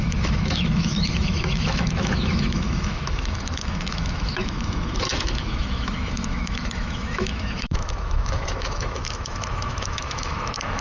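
Small birds feeding on a plastic seed-tray feeder right by its built-in microphone: quick irregular taps and clicks of beaks and feet on seed and plastic as house sparrows peck, over a low rumble. There is a single louder knock about seven and a half seconds in.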